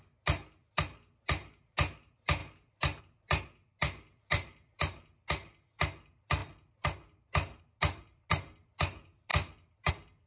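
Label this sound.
hammer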